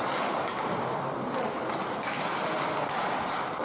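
Ice hockey play: skate blades scraping across the ice and a few sharp clicks of sticks on the puck, over a steady murmur of voices in the rink.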